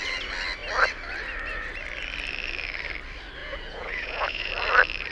Moorlinse, Kleine Wiltbergstraße, Berlin Buch - evening chorus of water birds and frogs
frogs and birds at Moorlinse pond, Berlin Buch, remarkable call of a Red-necked grebe (Podiceps grisegena, Rothalstaucher) at 3:45, furtherEurasian reed warbler (Acrocephalus scirpaceus Teichrohrsänger) and Great reed warbler(Acrocephalus arundinaceus, Drosselrohrsänger), among others
What sounds like fading is me moving the Telinga dish left and right here and there.
(SD702, Telinga Pro8MK2)
Berlin, Germany, 8 May 2022, 21:00